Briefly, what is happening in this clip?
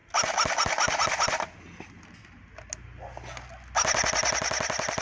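Umarex Heckler & Koch UMP airsoft submachine-gun replica firing on full auto in four rapid bursts of evenly spaced shots.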